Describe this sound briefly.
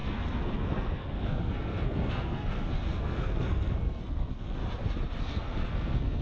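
Boeing 737-800 jet engines running as the airliner passes.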